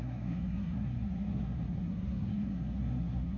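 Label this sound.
dump truck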